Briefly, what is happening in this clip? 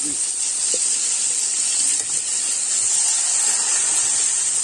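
Marinated chicken pieces sizzling in hot oil in a kadai, a loud, steady frying hiss.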